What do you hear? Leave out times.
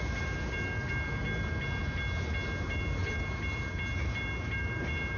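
Freight train rolling by without a break: a steady low rumble with a thin, steady whine over it.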